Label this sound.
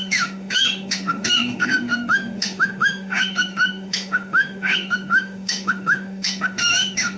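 cockatiel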